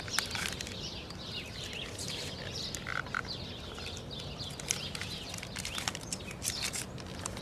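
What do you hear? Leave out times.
Thick moisture-resistant tape being pulled off the roll and wrapped around a cable splice, giving irregular crackles and peeling clicks throughout.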